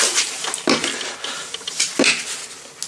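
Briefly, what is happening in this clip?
Cordless drill-driver driving screws through a small metal hinge into a door panel.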